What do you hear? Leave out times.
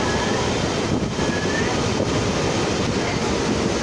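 Chennai EMU suburban electric train running at speed, heard from its open doorway: a steady rush of wheel, track and wind noise, with brief high squeaks now and then.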